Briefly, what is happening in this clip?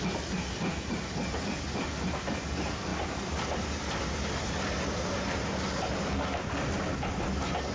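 GWR Grange-class 4-6-0 steam locomotive No. 6880 Betton Grange working past with hissing steam and an even, rhythmic beat of exhaust chuffs.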